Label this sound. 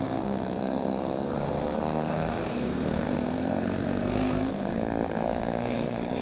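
motorcycle engine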